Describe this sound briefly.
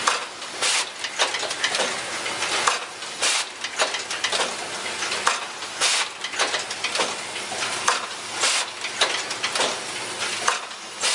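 Automatic switch assembly machine running.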